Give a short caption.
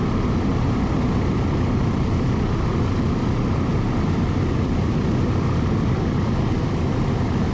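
The four Wright R-3350 radial engines of a Boeing B-29 Superfortress running steadily on the ground, a loud, even propeller rumble.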